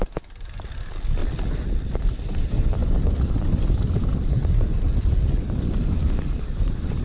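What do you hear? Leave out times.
Electric mountain bike descending a dirt forest trail: tyres rumbling over the ground and wind buffeting the microphone, with frequent short clicks and rattles from the bike over bumps.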